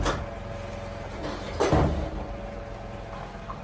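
Two knocks about two seconds apart, a door being shut and handled.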